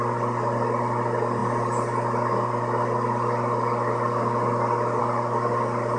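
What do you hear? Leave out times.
Steady machine hum made of several fixed tones over a light hiss, unchanging throughout.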